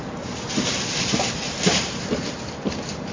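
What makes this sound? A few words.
footsteps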